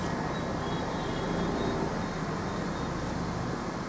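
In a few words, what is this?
background noise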